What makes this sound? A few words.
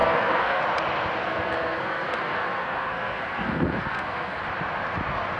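traffic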